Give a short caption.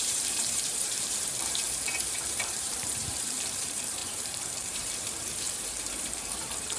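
Spiced chicken deep-frying in hot oil in a wok.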